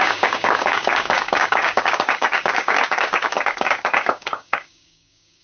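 Hands clapping in applause, a dense patter of sharp claps that thins out and stops about four and a half seconds in.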